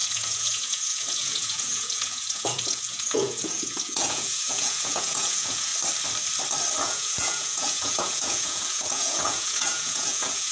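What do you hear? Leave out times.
Chopped onion and green chillies sizzling as they fry in hot oil in a metal kadai, with a spatula stirring and scraping against the pan in many short clicks.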